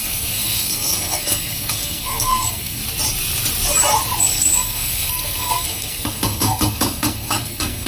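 Perforated steel spatula scraping and stirring bitter gourd, potato and onion frying in a kadhai over a steady sizzle on a high gas flame. The scrapes come quicker, several a second, over the last couple of seconds.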